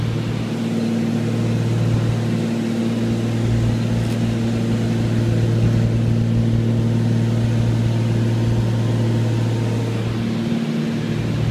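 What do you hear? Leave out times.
Small propeller plane's engine droning steadily in flight, heard from inside the cabin, a steady low hum.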